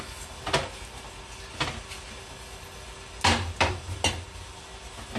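Glass jars and food containers being set down and shifted on refrigerator shelves: a few separate knocks and clunks, the loudest a little past halfway, followed by two or three lighter ones.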